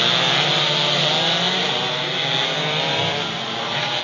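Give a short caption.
A pack of two-stroke underbone racing motorcycles revving hard together, many engines buzzing and rising and falling in pitch at once.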